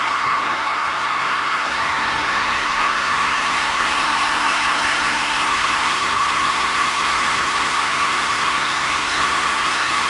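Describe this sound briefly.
Electric food processor motor running at high speed with a steady high whine, blending a raw pork and chicken farce toward a smooth, fine paste.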